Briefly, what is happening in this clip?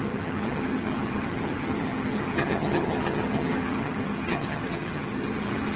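Volvo EC290 crawler excavator's diesel engine running steadily at an even pitch.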